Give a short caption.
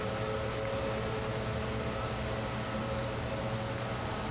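A steady mechanical hum, with three short sharp clicks late on.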